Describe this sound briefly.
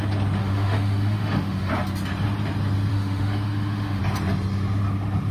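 Komatsu PC210LC excavator's diesel engine running steadily under load, with irregular knocks and clatter of rock as the bucket pushes loose stone over the slope.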